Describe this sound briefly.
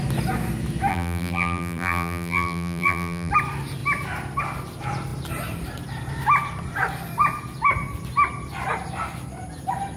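An animal calling over and over.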